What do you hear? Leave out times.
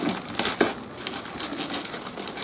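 Plastic packaging being handled: a plastic mailer bag torn open.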